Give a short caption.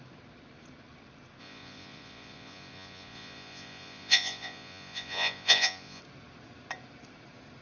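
Metal spoon clinking and scraping against a black clay pot as braised chicken pieces are basted and turned, in scattered clusters of sharp clicks.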